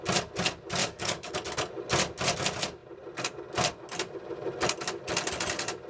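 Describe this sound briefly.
Olivetti Lexikon 82 electric typewriter being typed on, its motor humming steadily under quick runs of key strikes.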